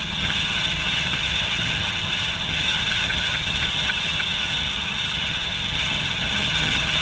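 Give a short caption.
Motorcycle engine running steadily under way, mixed with the rush of wind past the bike.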